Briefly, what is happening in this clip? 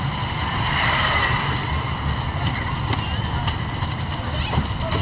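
Tourist road train running along a street, a steady low rumble heard from an open carriage.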